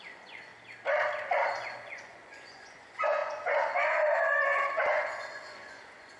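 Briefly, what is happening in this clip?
Rabbit hounds baying on the trail of a swamp rabbit.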